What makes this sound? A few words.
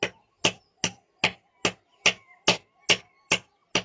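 hammer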